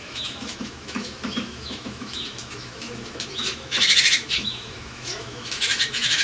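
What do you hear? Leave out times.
Great tits fluttering on and off a wire seed feeder.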